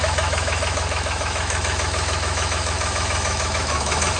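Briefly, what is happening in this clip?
Three-cylinder Deutz diesel engine on a Simco 2400 drill rig started with the ignition switch.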